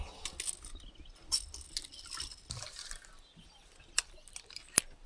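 Light splashing and dripping of water with scattered small clicks and taps, a soft thump just after the start, and two sharp clicks in the second half.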